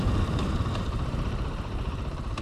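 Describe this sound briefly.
Supermoto-style dirt bike being ridden along a road: engine and wind noise on the rider's camera microphone, fading steadily, with a few faint ticks.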